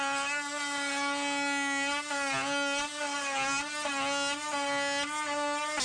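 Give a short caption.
Power tools working on a wooden boat's frames.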